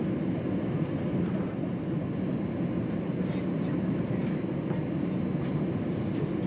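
Steady low cabin rumble inside an Airbus A321 taxiing on the ground with its engines running, with faint light rattles now and then.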